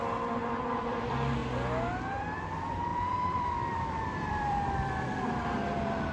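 Fire engine siren wailing as it moves away: the end of one falling wail, then about two seconds in a new wail that climbs quickly and sinks slowly, with steady traffic and engine noise under it.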